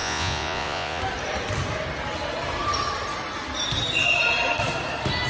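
Volleyball thudding as it is bounced and struck on a hardwood gym floor, several irregular thuds echoing in a large hall, with voices of players and spectators.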